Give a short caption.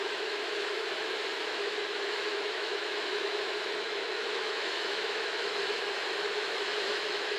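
KiHa 120 diesel railcar running as it pulls slowly out of the station: a steady, unchanging engine hum with hiss over it.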